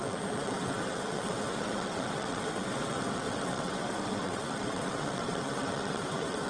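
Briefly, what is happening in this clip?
Gas torch flames roaring steadily as they heat a woven brass lattice grille, a rushing hiss with no breaks.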